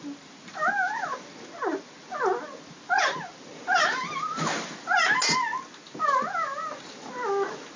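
Newborn Borzoi puppy squealing: a string of short, wavering high-pitched cries, with a sharp click about five seconds in.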